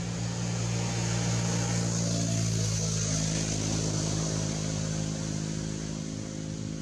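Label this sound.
vehicle engine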